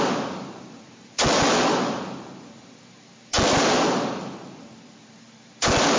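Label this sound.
pistol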